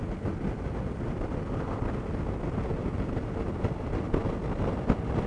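A faired sport motorcycle cruising steadily at highway speed, its engine running under wind rushing over the microphone.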